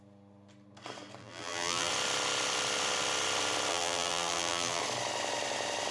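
Sewing machine starting up about one and a half seconds in, then running fast and steadily as it stitches dense satin-stitch embroidery on fabric held in a hoop.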